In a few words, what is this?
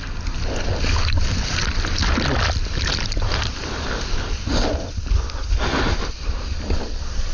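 paddling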